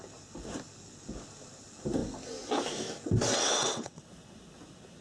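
Camera being handled and moved: a few soft knocks, a sharp thump about three seconds in, then a brief burst of rustling close to the microphone.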